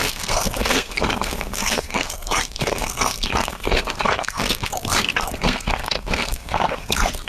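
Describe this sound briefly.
Crunching and chewing of crispy deep-fried breaded balls: a dense run of crisp crackles as they are bitten and chewed.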